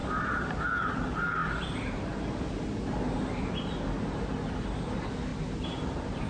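Gulls calling over water: three loud, harsh calls in quick succession about half a second in, then fainter, higher calls here and there, over a steady low rumble.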